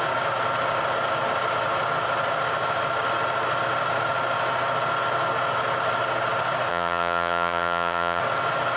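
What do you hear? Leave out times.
Electric motor of a workshop machine tool winding up to speed.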